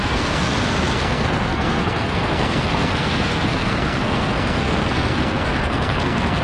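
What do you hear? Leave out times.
Loud, steady wind rush buffeting the microphone over the engine of an open-cockpit autogyro in flight.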